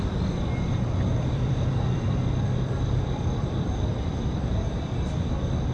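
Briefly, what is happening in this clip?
NJ Transit ALP-45DP dual-mode locomotive running at a standstill with a steady low rumble, over the steady high chirring of crickets.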